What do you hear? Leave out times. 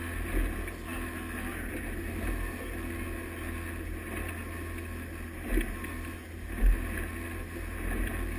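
Motorboat under way at speed: a steady engine drone under the rush of its churning wake and wind on the microphone, with frequent low thumps.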